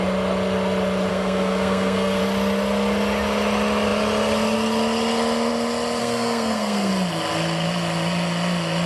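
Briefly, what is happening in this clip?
A diesel 4x4 pickup truck in the 2.6 smooth-bore turbo class pulling a sled at full throttle.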